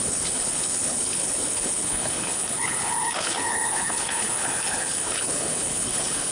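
A rooster crowing once, one long, slightly falling call lasting about two seconds, over a steady hiss. Two sharp knocks sound during the crow.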